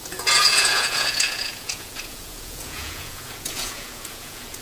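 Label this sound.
kitchen utensils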